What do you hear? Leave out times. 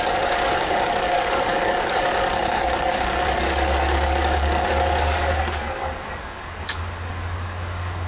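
Level crossing warning bell ringing with a rapid, continuous ticking chime while the barriers are down.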